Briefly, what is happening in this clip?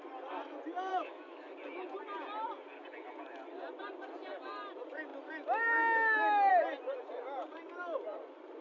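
Crowd of men talking and calling out over each other.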